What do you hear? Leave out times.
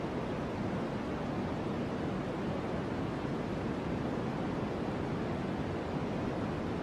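Steady white noise, weighted toward the low end so it sounds like a soft, even rush, with no changes or events.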